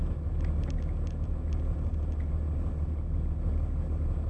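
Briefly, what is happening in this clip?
A car driving slowly, its engine and road noise a steady low hum as heard from inside the car.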